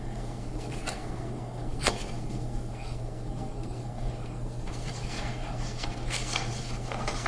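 Paper cards rustling and tapping in scattered short clicks as they are handled, over a steady low electrical hum.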